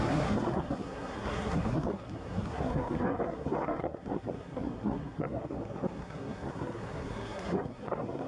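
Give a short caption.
AgustaWestland A109S Grand helicopter flying away: a steady rotor and turbine drone with a low hum, growing fainter as it recedes.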